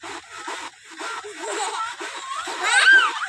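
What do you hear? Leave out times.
Children laughing and giggling in short bursts.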